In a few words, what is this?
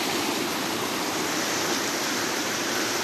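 flowing water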